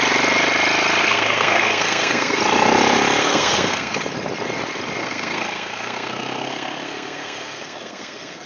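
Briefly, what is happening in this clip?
Small motorcycle being started: faint clicks.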